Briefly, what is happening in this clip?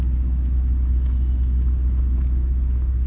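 Street ambience dominated by a steady low rumble of road traffic, with a few faint ticks scattered through it.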